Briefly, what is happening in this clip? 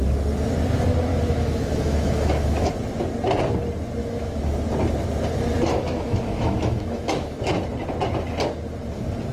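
Hydraulic excavator running under load, its diesel engine a steady drone with a wavering hydraulic whine over it, while the steel bucket teeth scrape and knock against a hard earth-and-rock wall.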